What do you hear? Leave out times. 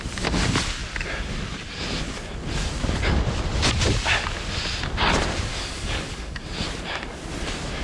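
Wind rushing over the microphone while skiing fast through powder.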